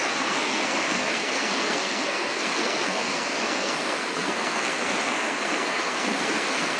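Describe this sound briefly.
Small brook flowing, a steady rush of running water.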